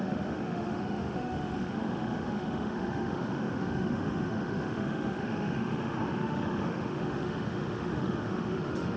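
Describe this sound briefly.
Daejeon Metro Line 1 electric subway train running in a tunnel, a steady rumble of wheels on track heard from inside the car.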